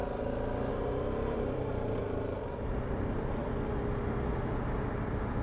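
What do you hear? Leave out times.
Riding noise of a BMW G310 GS single-cylinder motorcycle: the engine running steadily under way, mixed with wind rush and surrounding city traffic.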